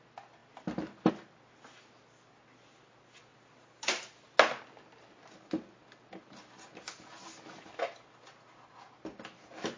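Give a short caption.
Scattered plastic clicks, taps and knocks of a Dell XPS M1210 laptop's case being handled: the laptop is turned over and set down on the desk, its lid is opened, and the hinge cover above the keyboard is pried off.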